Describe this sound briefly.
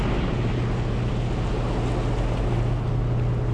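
A large fishing boat's engines running with a steady low hum and a constant rushing hiss over it.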